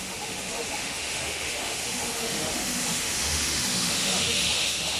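Steady hiss of rain on a wet road, joined by a van's tyres swishing through the water as it drives past, the hiss swelling from about three seconds in.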